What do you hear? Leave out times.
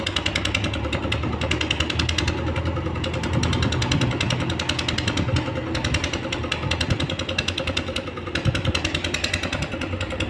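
JCB 3DX backhoe loader's diesel engine running under load with a fast, even clatter.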